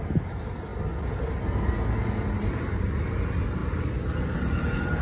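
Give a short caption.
Road traffic on a wide city avenue: a steady rumble of passing cars.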